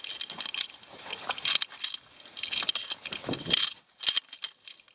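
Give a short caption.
Scattered scuffs, clicks and rustling of people clambering over boulders: shoes and hands scraping rock, clothing and gear brushing.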